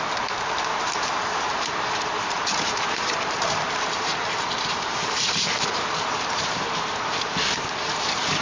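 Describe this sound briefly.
Nylon webbing strap being worked through a metal strap buckle.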